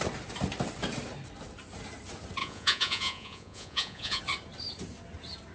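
Two helmeted guineafowl flapping and struggling as they are pulled out of a wire cage and held by the wings and legs, their wings beating in quick, irregular bursts against the cage.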